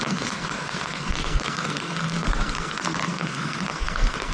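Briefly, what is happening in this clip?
Rain falling, with many separate drops ticking close by.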